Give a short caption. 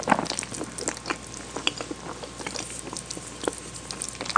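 Close-miked wet chewing of spaghetti in tomato cream sauce: a dense run of short, sticky mouth clicks and smacks.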